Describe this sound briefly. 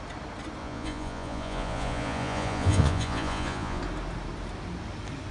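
A Honda F510 tiller's 5 hp engine running steadily at low speed.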